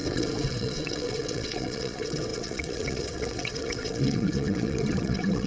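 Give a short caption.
Underwater sound through the housing of a diver's GoPro: a steady watery hiss.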